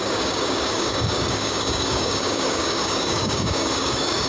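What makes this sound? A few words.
machine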